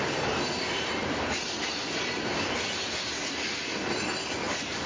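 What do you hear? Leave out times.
Freight train hopper cars rolling past close by: a steady rattle and rumble of steel wheels on the rails, with repeated clicks as the wheels cross rail joints.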